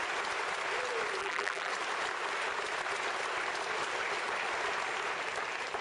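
A large audience of some 3000 people applauding in a standing ovation: dense, steady clapping that begins to fade near the end.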